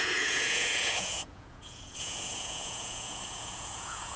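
Water hissing out of a garden hose spray gun. A loud spell stops about a second in, and after a short pause a softer, steady spray runs on.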